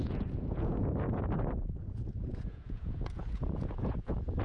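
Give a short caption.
Nylon fabric of an Eskimo pop-up ice-fishing shelter rustling and flapping in irregular bursts as gloved hands grab and pull it down, with wind rumbling on the microphone.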